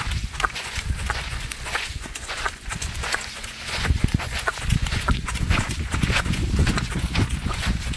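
A pony's hooves thudding on a sandy arena at a quick trot, over a steady low rumble that grows heavier from about halfway through.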